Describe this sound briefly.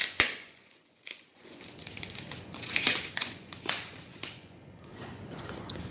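Plastic wrapping and paper crinkling and tearing in irregular bursts as a parcel is unwrapped by hand.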